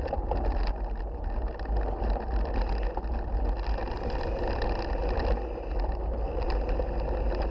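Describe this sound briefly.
Mountain bike ridden fast on a gravel road, recorded by a handlebar-mounted action camera: steady wind rumble on the microphone over continuous tyre-on-gravel noise with small rattling clicks.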